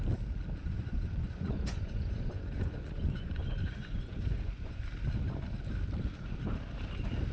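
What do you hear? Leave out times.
Wind buffeting the microphone.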